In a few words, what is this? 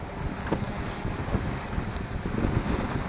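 wind noise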